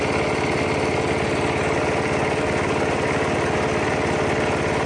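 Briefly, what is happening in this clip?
Old 11 HP gas engine of a log splitter running steadily just after a cold start without choke, its pitch creeping slowly upward.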